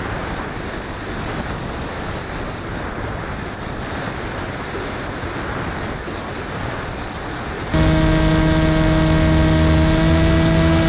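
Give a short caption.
Wind rushing over an FPV aircraft's onboard camera in flight, a steady rough noise.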